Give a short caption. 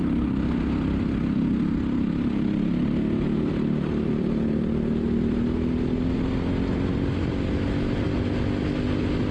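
Briggs & Stratton LO206 single-cylinder four-stroke kart engine at race pace, heard from on board.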